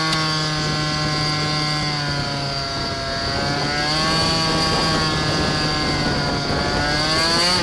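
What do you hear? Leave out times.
Malossi 77cc-kitted Piaggio Zip two-stroke scooter engine heard on board. Its pitch rises as it pulls away.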